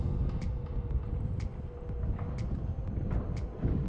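Onewheel GT riding along pavement: wind buffeting the microphone and the tyre rumbling over the path, under a steady whine from the electric hub motor that shifts slightly in pitch as the speed changes.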